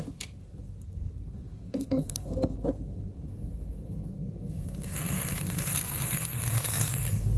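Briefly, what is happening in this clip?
Red-hot iron ball sizzling and crackling as it sears into a chicken wing's skin, over a low hum.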